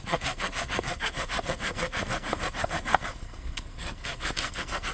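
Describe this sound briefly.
Hand saw cutting through a wooden branch in several bursts of quick back-and-forth strokes, with short pauses between them.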